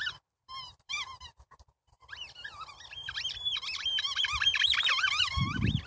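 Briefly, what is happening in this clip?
Weimaraner chewing a purple rubber Kong squeaky toy, setting off its squeaker again and again.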